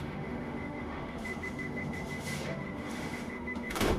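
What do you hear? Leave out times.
Automatic sliding doors of a Tejas Rajdhani coach closing, with hissing as they move while a steady high warning tone sounds.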